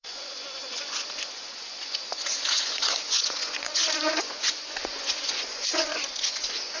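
Steady high insect buzz with irregular crunching footsteps on dry ground, the crunches louder from about halfway through.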